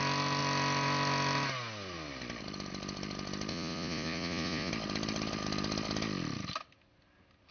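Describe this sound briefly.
Tanaka 20cc two-stroke brush cutter engine pull-started with a couple of short pulls.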